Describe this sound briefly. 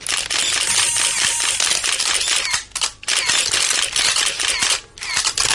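Many camera shutters clicking rapidly and irregularly, like a crowd of press photographers firing away.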